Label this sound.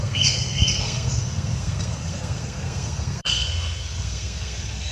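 bird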